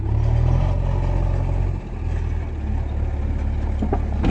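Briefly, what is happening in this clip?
Diesel engines of a JCB backhoe loader and a Massey Ferguson 1035 tractor running with a steady deep drone.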